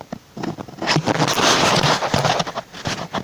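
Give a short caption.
Irregular rustling, scraping and clicking from a phone being handled and moved about, its microphone rubbing against hands or clothing.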